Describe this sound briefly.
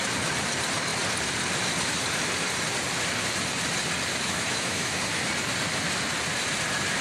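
Jute-processing machinery in a mill running, a loud, steady mechanical din with a dense hiss.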